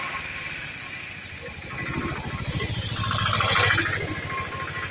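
A small motor vehicle's engine running off-screen, growing louder to a peak about three and a half seconds in and then fading, as a vehicle passing by.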